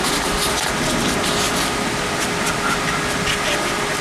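Paintbrush dabbing and scrubbing colour onto watercolour paper: faint, quick taps and scratches, with one sharper tap about a second in.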